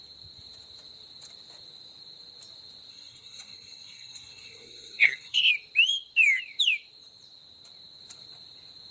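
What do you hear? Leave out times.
Green-winged saltator (trinca-ferro) singing.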